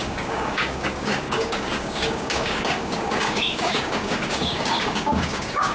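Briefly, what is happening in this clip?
Barred Rock hen on a straw nest making soft, low clucking calls, mixed with many short rustles and clicks.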